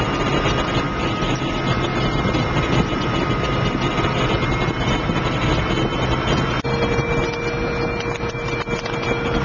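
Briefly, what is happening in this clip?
Steady rush of air streaming past a Standard Cirrus glider's cockpit canopy in flight.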